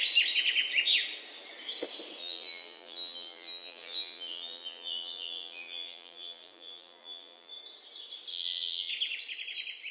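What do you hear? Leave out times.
Birds singing: a continuous run of fast, high-pitched chirping trills, many phrases falling in pitch.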